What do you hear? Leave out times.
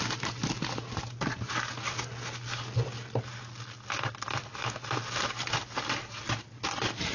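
Plastic mailer bag and foil anti-static bags being torn open and handled, in irregular crinkles, rustles and crackles.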